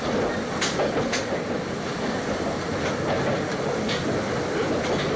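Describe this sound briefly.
Eizan Electric Railway train with nose-suspended (tsurikake) traction motors running.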